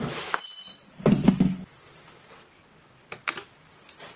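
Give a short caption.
Knocks, thuds and rustling as an old metal submersible pump and its coiled hose are handled on a wooden table.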